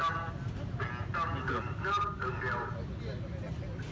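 Men's voices talking over a steady low rumble.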